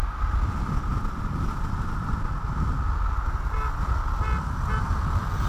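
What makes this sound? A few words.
car interior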